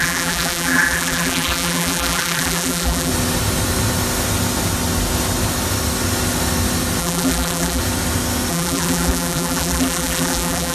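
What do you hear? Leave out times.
1995 Fadal VMC-6030HT CNC vertical machining center running: a steady hiss over a constant hum.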